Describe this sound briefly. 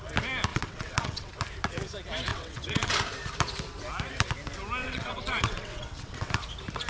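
A basketball bouncing repeatedly on an outdoor hard court during play, the bounces coming at irregular intervals, with players' voices calling out across the court.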